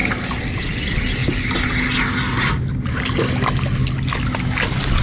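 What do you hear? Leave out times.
A hooked fish splashing and thrashing at the surface beside a kayak while it is reeled in, with water sloshing against the hull and reel and rod handling clicks.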